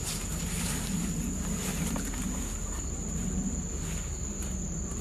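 Insects buzzing in one steady, unbroken high-pitched tone, with a sharp knock right at the start and faint scattered rustles.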